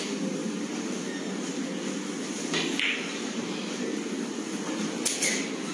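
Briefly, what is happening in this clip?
Snooker balls clicking.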